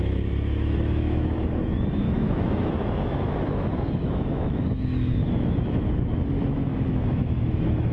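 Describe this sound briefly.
Motorcycle engine heard from on board the bike, its revs rising and falling over and over as it is ridden hard through a series of curves, under a steady rush of wind and road noise.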